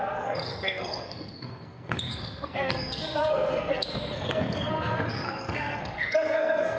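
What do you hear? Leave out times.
Basketball game in a large gym: players shouting and calling to each other, with a basketball bouncing on the wooden floor, all echoing in the hall.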